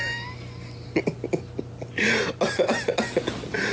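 A person coughing several times in short, harsh bursts, starting about half a second in, with a heavier run of coughs around the middle and another near the end.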